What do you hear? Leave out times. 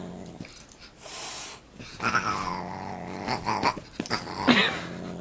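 Large dog growling in rumbling stretches during rough play with a cat.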